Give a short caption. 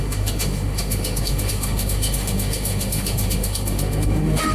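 A spoon stirring quickly in a small steel mug, a fast run of light metallic clinks.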